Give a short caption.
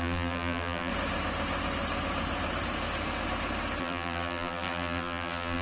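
Tata 2518 tipper truck's diesel engine running steadily while its hydraulic hoist raises the dump body to tip out a load of soil.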